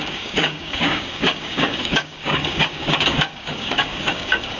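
Small steam tank locomotive moving slowly, its exhaust chuffing in a steady beat of roughly two to three chuffs a second over a low steady hum.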